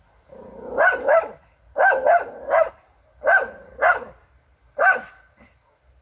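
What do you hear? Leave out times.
Young Jagdterrier barking at a wild boar in a training pen: short, sharp barks in rapid bursts of two to four, over and over.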